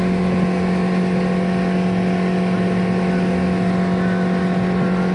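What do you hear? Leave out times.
Fishing boat's outboard motor running steadily with the boat underway: an even engine drone that holds one pitch throughout.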